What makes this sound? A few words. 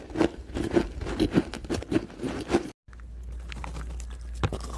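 ice crunching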